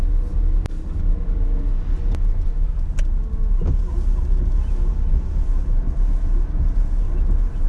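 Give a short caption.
Steady low rumble of a vehicle driving slowly, engine and tyre noise heard from inside the cabin, with a few faint ticks.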